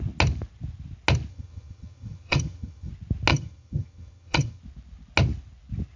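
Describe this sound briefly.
DPMS Panther AR-15 in .223 firing semi-automatic.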